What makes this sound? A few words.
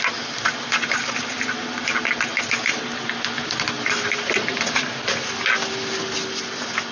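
gas torch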